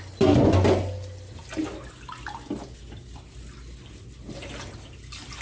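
Tap water running into a stainless steel kitchen sink while boiled greens are rinsed and cooled by hand in a bowl, with small splashes. A loud metallic clank with a short ring comes about half a second in, a metal colander knocking against the sink.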